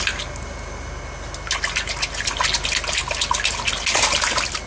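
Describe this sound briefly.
Water splashing and dripping in a shallow plastic tub as a crayfish is handled in it.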